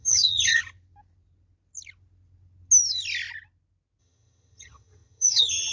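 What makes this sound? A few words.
bird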